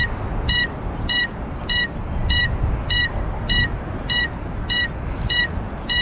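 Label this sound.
drone buzzer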